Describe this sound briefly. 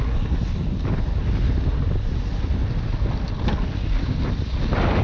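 Wind buffeting the microphone of a camera on a moving mountain bike, over a constant clatter of tyres and frame rattling across a loose gravel road, with many small knocks.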